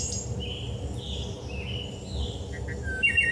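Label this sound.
bird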